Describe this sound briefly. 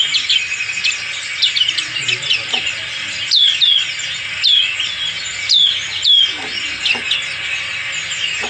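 Black-capped white-eye singing: runs of short, sharp, high chirps, each sweeping down in pitch, coming in quick bursts with pauses between.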